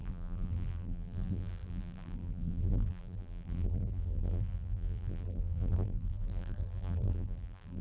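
Wind buffeting the microphone of a moving action camera, a heavy low rumble throughout, with footsteps on sand about twice a second.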